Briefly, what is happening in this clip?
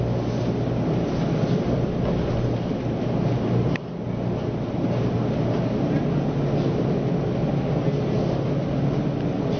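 Cummins ISL inline-six diesel of an Orion VII Next Generation transit bus running under way, heard inside the passenger cabin as a steady drone with road noise, its engine note shifting up and down a few times.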